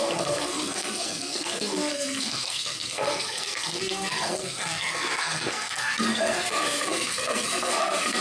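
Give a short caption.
Chopped onion and garlic sizzling in hot oil in a metal pot, with a metal ladle stirring and knocking against the pot now and then.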